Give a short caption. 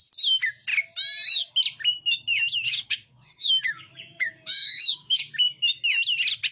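Oriental magpie-robin (kacer) singing loudly.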